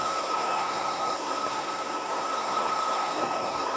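Handheld blow dryer running steadily: a rush of air with a steady high motor whine.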